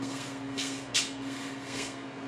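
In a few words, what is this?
arc welder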